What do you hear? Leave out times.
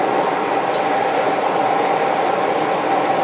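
Steady whir of the air blower driving a brick forge's fire.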